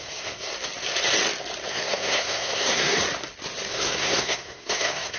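Tissue paper rustling and crinkling as hands unfold it, in irregular surges that are loudest about one and two and a half seconds in.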